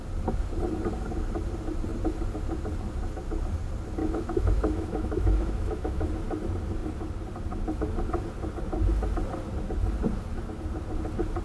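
Fishing reel being cranked in, with irregular small ticks and a faint whirr from its gears, over a low rumble.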